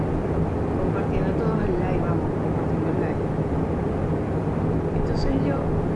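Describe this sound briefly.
Steady droning noise with a low hum.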